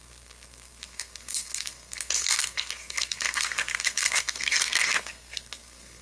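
The wrapper of a 1992-93 Topps basketball card pack crinkling and tearing as it is pulled open by hand. It comes in a string of short crackles over about four seconds, then stops.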